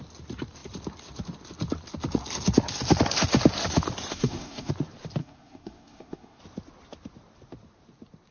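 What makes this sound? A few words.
horse hooves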